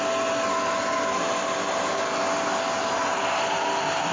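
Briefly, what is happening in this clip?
The 300 W spindle of a CNC router running at a steady speed, giving a steady high whine.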